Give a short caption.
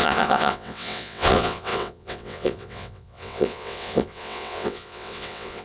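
Plastic body shell of an RC short-course truck being handled and fitted onto its chassis.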